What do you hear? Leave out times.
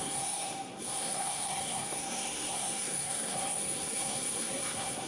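A workshop power tool whining at a steady pitch.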